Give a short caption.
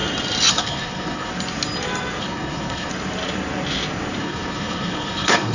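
Light metallic clicks and taps from a fluted pastry wheel cutter being worked over dough on a board.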